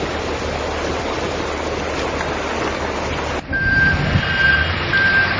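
Steady rush of water as a car ploughs through a flooded road. After an abrupt cut near the end, a vehicle's reversing alarm beeps about twice a second over a low engine rumble.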